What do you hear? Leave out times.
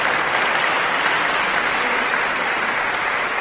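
Audience applauding.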